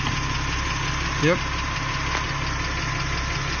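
Porsche Cayman 987's flat-six engine idling steadily, heard from inside the cabin as a low, even rumble.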